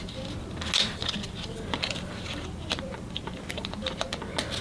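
Small plastic clicks and ticks from the Cardo EDGE intercom's mounting clips being handled and slid into each other. A sharper double click about a second in is the clips snapping together.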